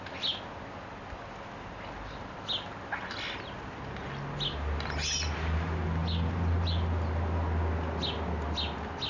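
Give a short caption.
Garden birds chirping.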